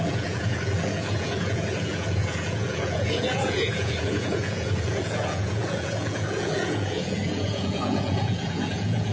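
Motorboat engine running steadily with a low hum, water rushing and splashing along the hull as the boat moves through floodwater.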